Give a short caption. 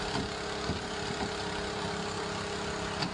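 Fishing boat's inboard engine running steadily at low revs. Frequent short, irregular knocks come over it, from fish landing on the wooden deck.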